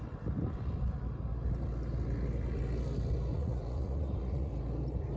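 Farm tractor engine running steadily as it tows a hay-ride wagon, a continuous low drone under outdoor noise.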